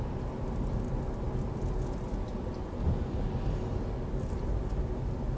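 Steady low rumble of road and engine noise inside the cabin of a moving Toyota Isis 2.0 minivan.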